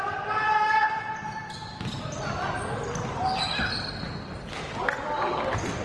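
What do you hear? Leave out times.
Basketball game in a sports hall: the ball bouncing and dribbling on the wooden court amid players' and spectators' shouts and calls, all echoing in the large hall.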